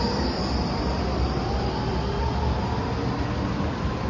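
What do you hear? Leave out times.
Electric tram running in the street.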